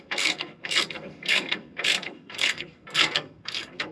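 Hand ratchet wrench clicking in about nine short back-and-forth strokes, roughly two a second, as it runs a bolt in to mount a new door latch on a steel door.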